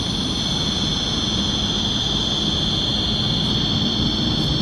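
The motors of a 1:12-scale RC excavator give a steady, high-pitched electric whine as the machine slews and moves its boom, with a faint low rumble underneath. The tone changes slightly about two-thirds of the way in.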